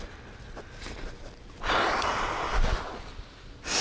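A person's long breathy exhale, about a second long, with a sharp click and a low thump during it and a short rustle at the end.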